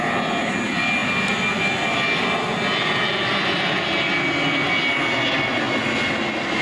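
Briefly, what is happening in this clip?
Boeing 737 jet airliner climbing out after take-off.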